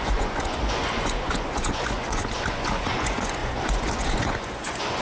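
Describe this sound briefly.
Irregular clicks, knocks and rubbing from hands working at an aircraft's oxygen filler port in a carpeted cabin floor, close to the microphone, with low thumps.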